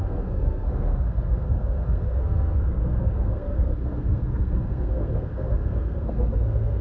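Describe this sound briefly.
Steady low rumble of indistinct crowd noise in a large, busy exhibition hall.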